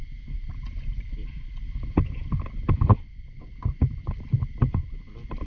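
Irregular splashes and knocks of a diver moving in the water, starting about one and a half seconds in, over a steady low rumble and a faint, steady high whine.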